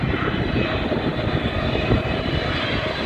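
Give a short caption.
Twin-engine jet airliner on landing approach with its gear down, passing low overhead. The engine roar.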